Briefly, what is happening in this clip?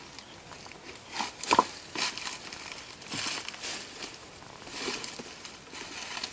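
Dry leaves and twigs rustling and crunching under bare feet in irregular steps.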